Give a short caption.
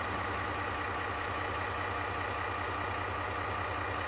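Diesel generator engine of the E001 Shiki-shima cruise train idling steadily just after starting during its mode change, with a low rumble under a steady high whine.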